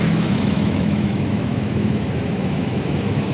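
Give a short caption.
Road traffic.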